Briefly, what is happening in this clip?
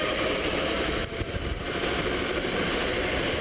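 Electric go-kart motor whining, its pitch rising as the kart speeds up and dropping as it slows, again and again through the lap, over a steady rushing noise.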